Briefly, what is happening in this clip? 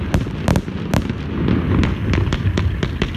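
Fireworks display.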